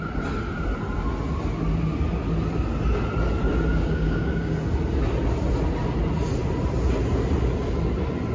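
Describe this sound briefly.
New York City subway A train pulling out of an underground station.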